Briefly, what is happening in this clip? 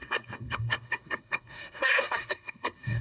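Several men laughing hard together in rapid, breathy bursts.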